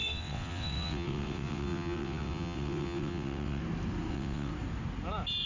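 Road traffic on a busy highway running close by: a steady low rumble of passing vehicles, with one vehicle's engine drone coming in about a second in and fading near the end.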